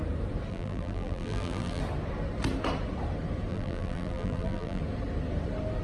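A butcher's knife and a bone-in beef rib roast handled on a counter: a brief swish, then two sharp knocks about two and a half seconds in, over steady low background noise.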